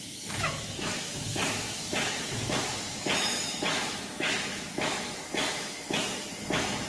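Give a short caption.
Small interlocking soil-brick making machine working through a pressing cycle.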